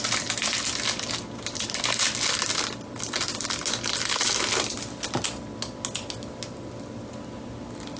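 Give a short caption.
Small clear plastic packet crinkling and crackling as it is handled and opened by hand to take out a bead bracelet.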